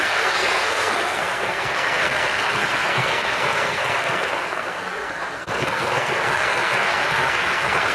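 Hornby OO gauge HST model train running on its track: a steady running noise of wheels and power-car motor, dipping briefly about four and a half seconds in and then steady again as the power car passes.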